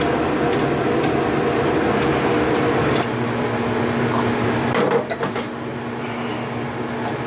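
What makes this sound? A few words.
kitchen knife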